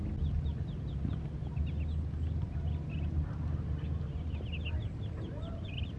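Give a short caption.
A flock of Muscovy ducklings peeping continuously, many short high chirps overlapping, while they feed from a tray, with a steady low hum underneath.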